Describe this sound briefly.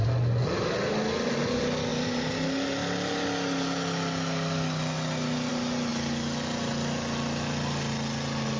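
Mud truck's engine revving hard as the truck plows through a deep mud pit.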